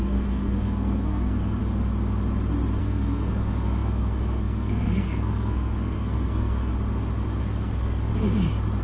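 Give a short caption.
Steady in-cabin road noise of a car driving on a wet highway: a low rumble from engine and tyres with tyre hiss off the wet asphalt.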